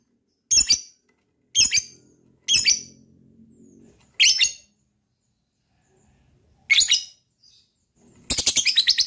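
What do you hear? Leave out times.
Lovebird 'ngekek'.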